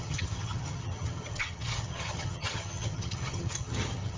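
Close-miked chewing of spicy stir-fried meat: scattered wet mouth clicks and smacks over a steady low hum, with one sharp click about one and a half seconds in the loudest.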